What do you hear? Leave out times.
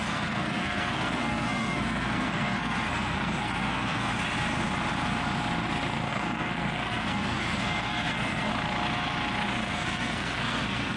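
Eurocopter EC155 twin-turbine helicopter running close by: a loud, steady rotor and turbine noise with a constant whine over it.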